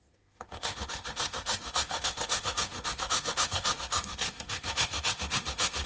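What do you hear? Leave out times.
Scraps of cured bar soap being grated by hand on a metal box grater.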